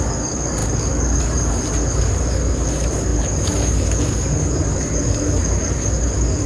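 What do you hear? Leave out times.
Insects chirring in one continuous, steady high-pitched drone over a low rumble, with a few faint rustles and taps.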